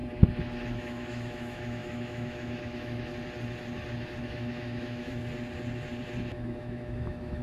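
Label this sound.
hum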